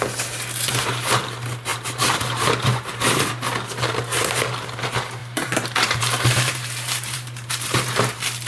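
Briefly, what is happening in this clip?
A white cardboard box being cut open with a knife and unpacked, with cardboard scraping and a plastic air-filled packing bag crinkling in irregular crackles and rustles.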